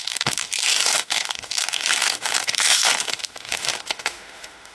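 Foil booster-pack wrapper crinkling and tearing as the pack is ripped open, in quick crackly rustling bursts that die down about four seconds in.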